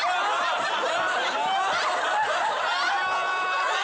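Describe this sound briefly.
A group of young people laughing together, many voices overlapping.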